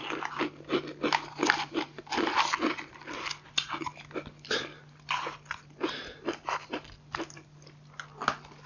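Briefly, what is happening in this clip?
Close-miked eating sounds: irregular crisp crunching and chewing of crispy snack sticks dipped in chocolate-hazelnut cream.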